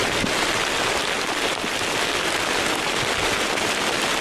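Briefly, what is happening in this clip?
Steady rain falling on wet leaves and forest floor, with a few sharper drop ticks.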